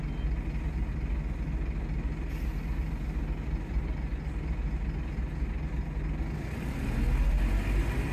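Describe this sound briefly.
Scania K230UB OmniLink bus engine and ZF Ecomat automatic gearbox running, heard from inside the saloon as the bus drives, with a low diesel rumble and a whine that rises and falls through the gears.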